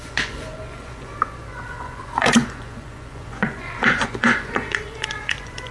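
A small plastic cup of slime being handled: scattered knocks and small clicks, the loudest about two seconds in and a cluster around three and a half seconds in.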